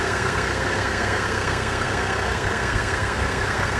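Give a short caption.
Vehicle engine running steadily.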